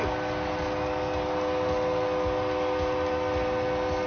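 Arena goal horn sounding a steady train-horn chord of several notes, held unbroken throughout after a Reign goal.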